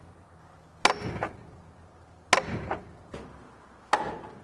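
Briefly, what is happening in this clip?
Hammer blows on a wooden block held against a rust-frozen cast-iron lathe cross-slide, driving it along its ways.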